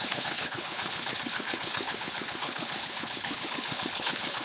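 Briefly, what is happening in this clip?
A machine engine running steadily with a fast, even chugging rhythm.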